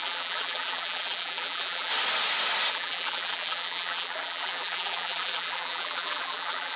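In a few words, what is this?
hiss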